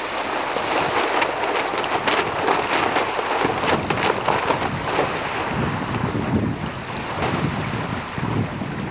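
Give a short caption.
Wind buffeting the microphone and small waves lapping at the shore.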